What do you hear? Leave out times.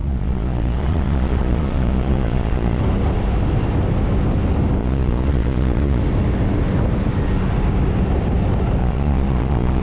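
Steady drone of a skydiving jump plane's engines mixed with loud wind rushing through the open jump door and buffeting the helmet camera's microphone.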